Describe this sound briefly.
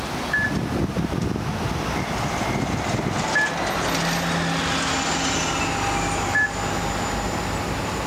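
MTA city buses running in street traffic: engine rumble and road noise, with a steady drivetrain whine as a bus pulls away from the curb.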